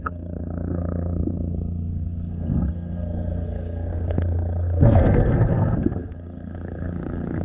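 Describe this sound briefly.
Underwater sound of a diver's breathing regulator.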